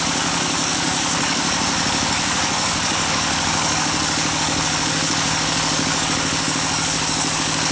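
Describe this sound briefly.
Band sawmill running continuously while its blade saws lengthwise through a large log: a steady, loud hiss of the blade in the wood over a constant motor hum, whose pitch shifts slightly a couple of times.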